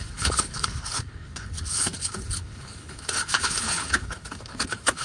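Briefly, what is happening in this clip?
Wind rumbling on the microphone, with scraping, rubbing and many light clicks as a thin folding metal panel and other gear are handled.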